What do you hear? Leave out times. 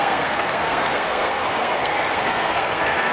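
Steady ballpark crowd noise with a few faint voices rising out of it.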